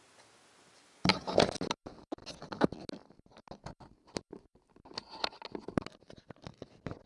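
Handling noise: irregular clicks, knocks and scraping that start suddenly about a second in and keep going, as the outboard steering parts and the camera are handled.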